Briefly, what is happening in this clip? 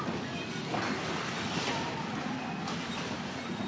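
Bumper cars running across the ride floor.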